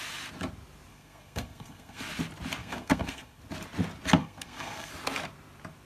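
A cardboard shoebox being handled and slid across a rug: a scraping swish near the start and another near the end, with a run of knocks and taps of cardboard in between.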